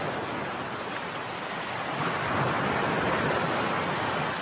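Ocean surf breaking in a steady rush of noise that swells a little about two seconds in.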